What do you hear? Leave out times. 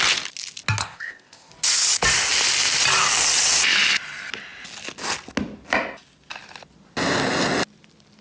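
A fast-cut series of kitchen handling sounds during steak cooking: repeated thunks, knocks and clinks of utensils and cookware on a counter, broken by two stretches of steady sizzling from the pan.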